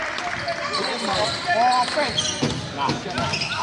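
Indoor basketball game: the ball knocking on the hardwood court several times amid scattered shouts from players and onlookers, with a cry of "oh" at the very end.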